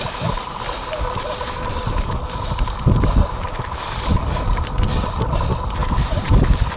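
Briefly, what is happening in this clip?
Wind buffeting the microphone of a camera riding on a mountain bike as it climbs a rocky dirt trail.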